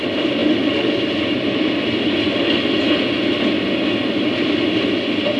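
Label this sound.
model train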